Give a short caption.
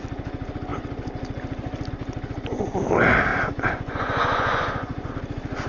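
Motorcycle engine running steadily at low speed as the bike is ridden slowly over snow, its firing pulses even throughout.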